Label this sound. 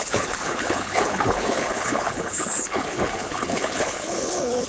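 grass rustling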